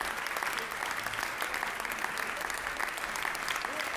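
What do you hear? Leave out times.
Audience applauding, a dense patter of many hands clapping, with a few sharper individual claps standing out.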